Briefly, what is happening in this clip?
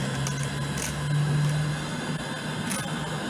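Small DC motor running with a steady whine as it turns a cardboard disc, while plastic beads tumble inside and click at irregular moments.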